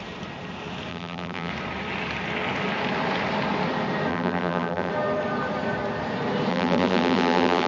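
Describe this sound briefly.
An all-wheel-drive Hyundai Ioniq 5 electric car driving past on a tarmac road: tyre and road noise that swells and fades as it approaches and passes, with a faint high whine over it and no engine sound.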